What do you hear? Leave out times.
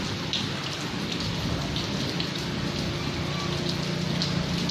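Steady heavy rain falling on a flooded yard, with sharp close drip ticks on the window louvres and a low rumble underneath.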